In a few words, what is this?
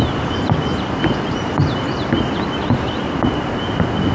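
footsteps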